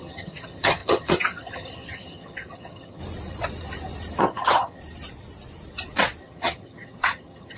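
An egg being cracked on a steel wok and dropped into water heating on a portable gas stove: a quick cluster of sharp taps about half a second in, then several more single clicks, over a faint steady hiss.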